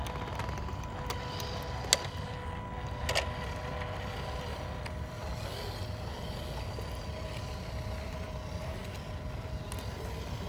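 Steady whine of small electric RC rock crawler motors under a low rumble, with two sharp clicks one and a half to three and a half seconds in.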